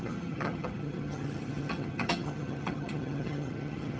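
Scattered light clicks and taps of hands handling parts and fittings on a 3D printer's bed, over a steady low hum.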